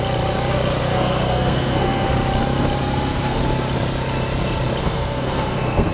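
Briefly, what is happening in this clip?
ATV engine running steadily while driving.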